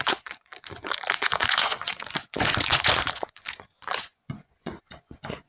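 Plastic wrapper of a polymer clay packet crinkling and tearing as it is opened, in two bursts about half a second in and about two and a half seconds in, followed by a few faint light clicks.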